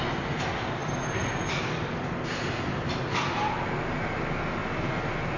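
R62 subway train creeping in and coming to a stop, a steady rumble and hum. A couple of short hisses of air come about one and a half to three and a half seconds in.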